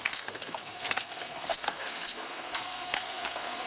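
Ring cap filling machine running: a dense metallic clatter and hiss made of many small clicks, with a faint steady hum joining in, cutting off suddenly about three and a half seconds in.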